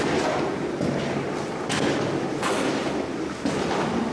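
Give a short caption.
Footsteps on a hard, gritty floor in an empty room: about five separate scuffing steps at uneven spacing, the last the loudest.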